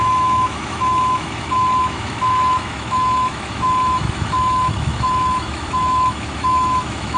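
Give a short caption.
A truck's International DT466 turbo diesel engine runs steadily.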